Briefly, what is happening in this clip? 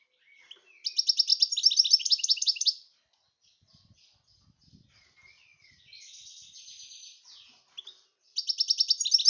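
European goldfinch (chardonneret) singing.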